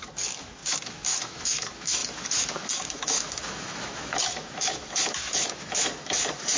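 Hand ratchet with a Torx bit clicking as it backs out a seat belt anchor bolt. The clicks are fainter and quicker at first, then louder and more separate from about halfway.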